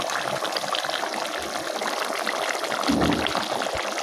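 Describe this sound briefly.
Fish curry in an aluminium pot, a steady liquid bubbling with many small pops, as a steel ladle stirs and lifts the fish pieces.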